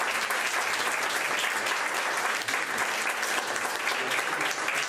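Audience applauding, a dense and steady clatter of many hands clapping.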